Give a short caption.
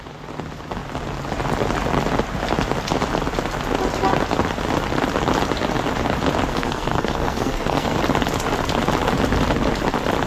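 Heavy rain falling steadily onto a wet paved alley, an even hiss of drops with occasional sharper drop hits.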